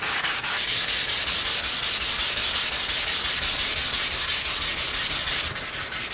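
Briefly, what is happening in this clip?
Sandpaper pulled by hand across a steel hammer head, shoeshine-style, to smooth the metal.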